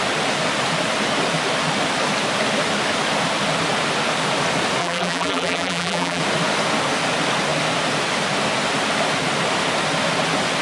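Shallow mountain stream babbling over a rocky bed, a steady, even rush of water.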